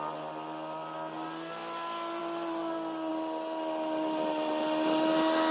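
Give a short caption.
Victa 505 Pro petrol lawn mower engine running steadily while mowing.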